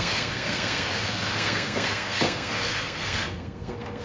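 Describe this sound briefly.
Steel plastering trowels scraping and rubbing wet cement render across a wall in repeated, irregular rasping strokes.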